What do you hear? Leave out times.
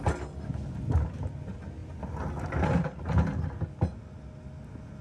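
Kobelco hydraulic excavator at work: its diesel engine runs steadily while the steel bucket scrapes and knocks against rock, with repeated sharp clanks and impacts.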